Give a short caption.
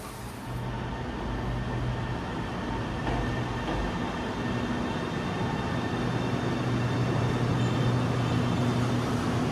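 Subway train running at speed, heard from inside the car: a steady rumble of wheels on rail with a low hum that comes and goes.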